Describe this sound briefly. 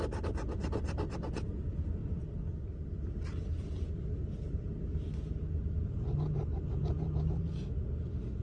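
A coin scratching the latex coating off a $20 Million Supreme lottery scratch-off ticket in rapid rasping strokes.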